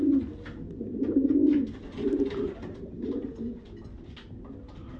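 Domestic racing pigeons cooing in a loft, several bouts about a second apart, fading near the end, with a brief flutter of wings at the start.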